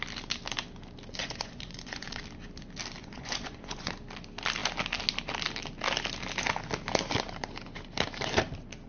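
A foil Pokémon Evolutions booster pack being torn open and crinkled in the hands. Its wrapper makes irregular bursts of crackling rustles that stop just before the end.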